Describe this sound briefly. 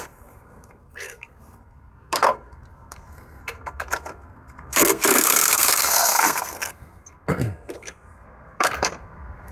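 Ratchet wrench clicking in several separate bursts as the 15 mm engine-mount bolts are worked loose.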